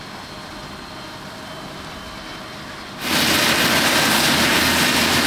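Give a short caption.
Nexat combine harvester working through standing wheat: steady machine noise that jumps suddenly much louder.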